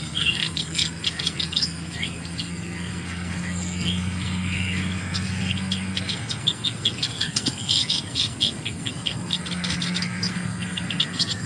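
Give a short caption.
Birds chirping and calling in quick, irregular runs of short notes, with insects in the background.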